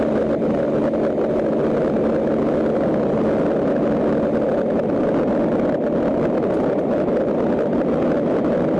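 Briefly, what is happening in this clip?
A vehicle engine runs while driving along a gravel road, under heavy wind and road noise.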